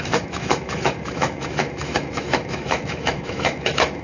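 A deck of tarot cards being shuffled overhand, each drop of cards landing with a sharp snap in an even rhythm of about three a second; the first snap is the loudest.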